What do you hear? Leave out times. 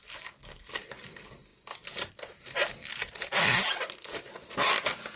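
Packaging on a small boxed kit being torn and picked open by hand without scissors.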